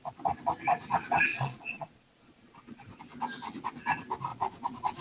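White pencil scratching faintly on paper in quick short shading strokes, about six a second, with a pause of about a second midway, as highlights are laid in.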